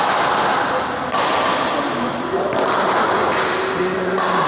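Badminton rally: racket strikes on a shuttlecock, four sudden hits about a second and a half apart, each ringing on in the echo of a large sports hall.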